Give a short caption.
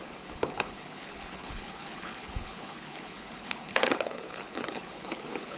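Small hollow plastic ball-pit balls clattering as they roll and drop into a plastic tub.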